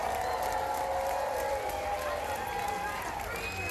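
Audience cheering and applauding, many voices whooping and shouting over clapping.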